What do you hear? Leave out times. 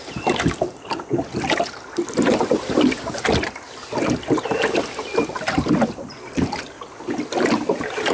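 Rowboat under oars: repeated knocks of the oars in their oarlocks and splashes of the blades in the water, stroke after stroke at uneven spacing.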